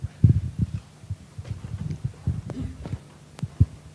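Irregular soft low thumps and knocks over a faint steady hum, with one sharp click near the end: handling and movement noise picked up by the lecture-hall microphone.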